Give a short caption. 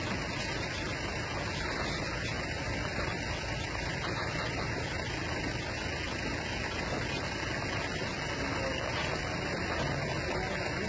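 Heavily loaded road-train trailers rolling past on a dirt road: a steady, even rumble of tyres and running gear.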